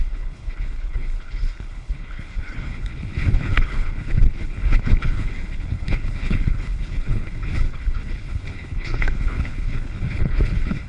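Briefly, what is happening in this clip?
2013 Blizzard Bonafide skis sliding and turning on snow, with wind rumbling on a helmet camera's microphone.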